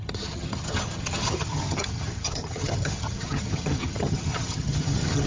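Road noise inside a moving car: a steady low rumble from the engine and tyres, with many sharp clicks and knocks as the car rattles over a rough dirt road, the loudest a few knocks about two and a half seconds in.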